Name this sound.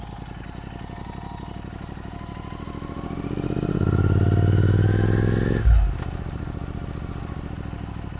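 motorcycle engine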